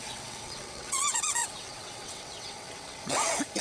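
A squeaky plush toy squeezed: a quick run of short warbling squeaks about a second in, then a louder, longer squawk near the end.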